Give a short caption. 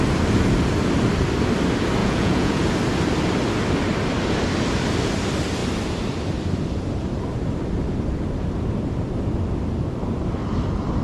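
Ocean surf breaking and washing up a sandy beach, a steady roar of water with wind on the microphone.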